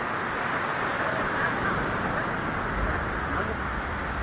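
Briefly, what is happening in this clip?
Steady roar of ocean surf breaking on the reef.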